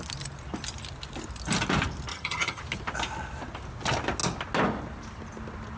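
Metal clinking and jangling from loose metal parts being handled, with two sharp knocks about one and a half and four and a half seconds in.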